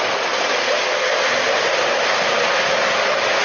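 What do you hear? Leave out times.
Model train running on its track: a steady whirring and rumbling of motor and wheels, with a hum that wavers slightly in pitch.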